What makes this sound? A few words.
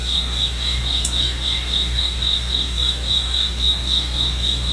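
cricket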